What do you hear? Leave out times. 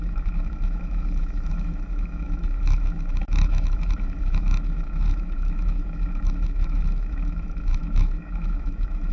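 Steady wind rumble and road noise on a camera carried on a moving road bike, with scattered clicks and knocks from bumps in the road.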